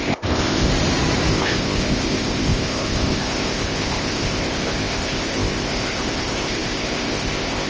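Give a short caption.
Waterfall close by: a steady, dense rush of falling water with no change in level.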